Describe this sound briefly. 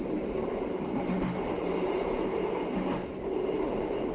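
Passenger train running along the track, heard from inside its rear coach: a steady rumble of the wheels on the rails with frequent irregular clicks as they pass over rail joints.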